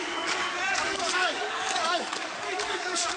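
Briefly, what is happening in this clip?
Men's voices calling out around a boxing ring, with a few short thuds of gloves and feet on the canvas.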